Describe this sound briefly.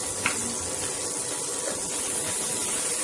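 Onion and tomato masala sizzling steadily in hot oil in a kadai as ground cumin goes in.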